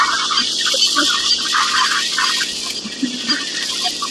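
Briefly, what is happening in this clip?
A large herd of wildebeest grunting, many short calls overlapping continuously, over a steady background hiss.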